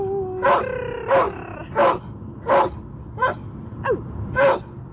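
Ten-year-old German pointer yelping and whining excitedly, about nine short sharp yelps at a steady pace with long drawn-out whines between them, one sliding slowly down in pitch. He is worked up because he knows a run is coming.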